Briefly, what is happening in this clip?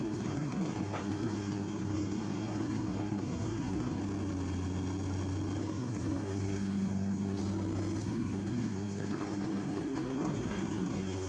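Komatsu PC200 hydraulic excavator working in river mud, its diesel engine running steadily under digging load.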